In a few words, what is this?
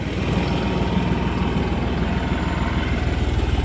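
tractor engine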